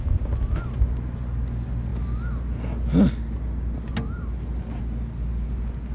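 BMW F 850 GS Adventure's parallel-twin engine idling steadily, with a short louder sound about two and a half seconds in.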